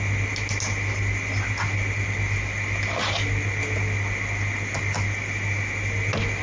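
A handful of faint, scattered computer keyboard and mouse clicks as a web address is pasted into a settings dialog, the last click near the end the loudest. Under them runs a steady low electrical hum with a faint high whine.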